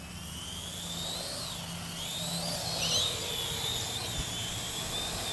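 Parrot AR.Drone quadcopter's rotors spinning up for take-off and flying: a high whine that rises and falls in pitch as the throttle changes.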